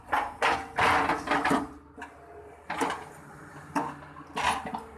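Crawler excavator at work: the engine's steady hum under a run of irregular knocks and rough scraping bursts as the bucket digs into earth.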